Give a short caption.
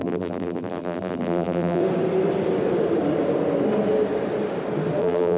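Indistinct chatter of many people talking at once in a large hall, a steady babble with no single voice standing out.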